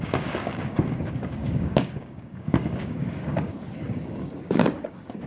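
Many fireworks and firecrackers going off across the city at once, a continuous rumble of distant booms with sharper pops and bangs, the loudest about one and a half and four and a half seconds in. It sounds like a war zone.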